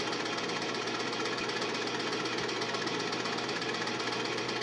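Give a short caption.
Film projector running, a steady mechanical clatter that does not change.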